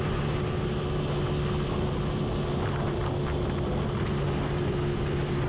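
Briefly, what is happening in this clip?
Motorcycle engine running at a steady cruising speed, heard from on the bike, with a continuous rush of wind and road noise.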